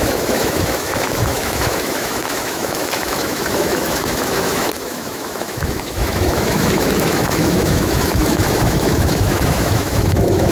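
Hail and rain falling on a wet street: a steady hiss dotted with sharp ticks of hailstones striking. Wind buffets the microphone with a low rumble, strongest near the end.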